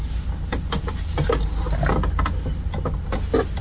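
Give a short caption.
Domestic electric sewing machine at work with fabric being handled: light clicks and rustles.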